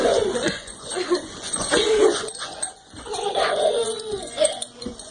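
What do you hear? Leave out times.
Two dogs play-wrestling, giving repeated short, wavering whines and yips.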